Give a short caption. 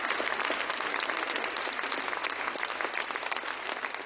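Audience applauding.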